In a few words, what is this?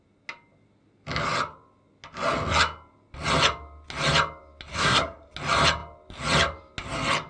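metal file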